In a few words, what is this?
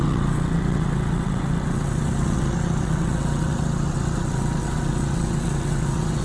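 sawmill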